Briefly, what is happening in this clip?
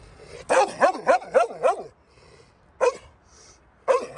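A large dog barking in warning.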